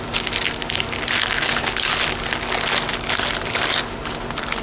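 Clear plastic sterile drape crinkling as gloved hands unfold it and spread it out, with irregular crackles that are loudest in the middle.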